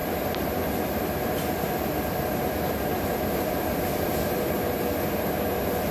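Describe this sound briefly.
Steady low rumbling background noise.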